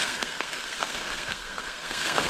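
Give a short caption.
Soaked undergrowth brushing and swishing against a hiker pushing through it, with footsteps and water pattering off the wet leaves as a steady hiss full of small irregular ticks.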